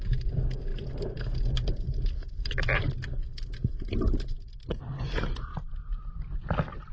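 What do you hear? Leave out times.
Underwater sound from a diver: gurgling bubbles from the diver's breathing a few times, over a steady low rumble and many scattered sharp clicks.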